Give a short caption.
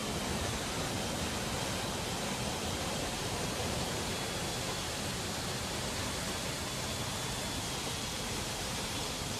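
Steady rush of wind and jet engine noise inside a C-17 cargo hold with the paratroop door open.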